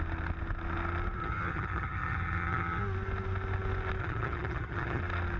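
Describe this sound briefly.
Middleweight superbike engine heard from an onboard camera on the bike, with wind rush. The engine note eases off with the throttle closed.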